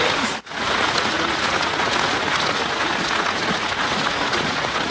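Heavy rain pouring down on wet pavement: a steady, dense hiss that cuts out for an instant about half a second in.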